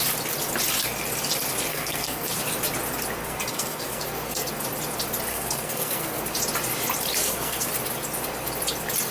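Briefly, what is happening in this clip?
A thin stream of tap water falling steadily onto a wooden cutting board and splashing, with scattered sharp clicks and scrapes from a knife working over the sardines on the board.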